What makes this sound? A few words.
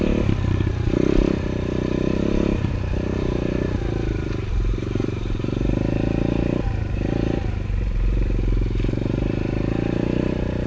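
dirt bike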